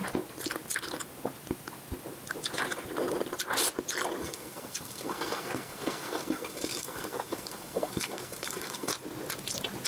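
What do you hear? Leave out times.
Close-miked eating sounds played at triple speed: black bean noodles slurped and chewed in quick, irregular bursts, with a fork scraping on a metal plate.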